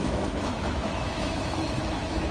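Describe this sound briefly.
Freight train of loaded flatcars rolling past: a steady rumble and rattle of steel wheels on the rails.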